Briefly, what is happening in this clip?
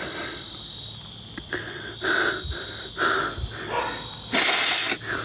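Night insects, crickets among them, buzzing steadily.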